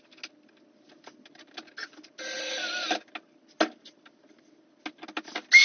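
Cordless drill/driver driving screws in two short whirring bursts, about two and a half seconds in and again near the end, the second louder, with small clicks and knocks of handling between.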